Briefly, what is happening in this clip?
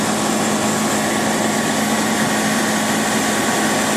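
Roland Z602 ultralight's piston engine and propeller running steadily on the landing approach, heard inside the cockpit as a constant low hum with a thin higher tone over a wash of airflow noise.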